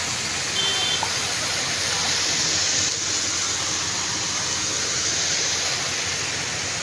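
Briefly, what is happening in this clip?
Steady rushing hiss of heavy rain and floodwater flowing along a flooded street, swelling a little now and then.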